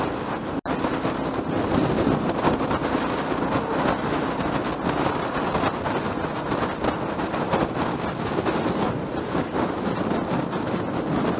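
Steady wind and road noise from a motorcycle cruising at about 80 km/h, with the engine running underneath. The sound cuts out for an instant about a second in.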